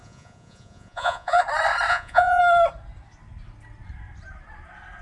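A rooster crowing once, loud, starting about a second in and ending on a long held note, followed by a fainter call near the end.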